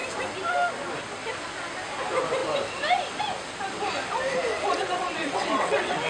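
Steady rush of water from an enclosure's artificial waterfall, with people's voices chattering faintly in the background.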